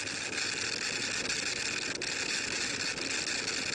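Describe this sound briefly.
Steady wind and tyre noise of a bicycle riding along a tarmac road, with wind buffeting the microphone and a constant high whine over it.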